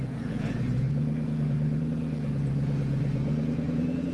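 Ford GTX1's supercharged 5.4-litre V8 running at low revs as the car moves off slowly. The engine note dips about half a second in, then picks up and holds steady.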